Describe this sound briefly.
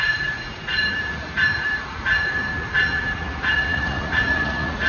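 Passenger train rolling past.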